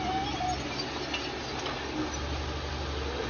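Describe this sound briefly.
Heavy diesel earthmoving machinery running steadily under load, a deep engine rumble with scattered metallic clanks.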